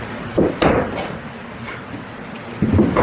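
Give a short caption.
Pieces of cut branch wood being set down and slid into place on a wooden tabletop: a series of wood-on-wood knocks.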